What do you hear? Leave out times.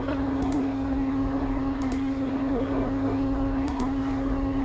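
A steady low electrical hum, with a few faint clicks from a computer mouse or keyboard spaced through it.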